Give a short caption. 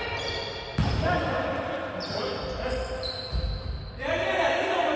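A basketball bouncing repeatedly on a hardwood gym floor during a game, with players' voices calling out, all echoing in a large sports hall.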